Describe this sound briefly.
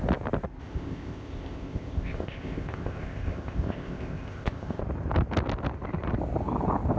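Wind buffeting the microphone of a moving car, in uneven gusts over the car's steady low road and engine rumble.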